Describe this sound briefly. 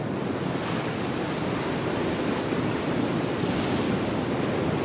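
Heavy surf breaking over rocks and onto a sandy shore.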